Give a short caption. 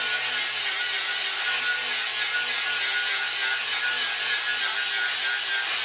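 Electric angle grinder with a flap disc grinding steel, running without a break, with a steady high whine that wavers slightly as the disc bears on the metal.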